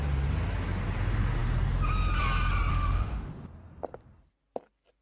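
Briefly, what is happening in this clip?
Car engine running as a convertible drives in.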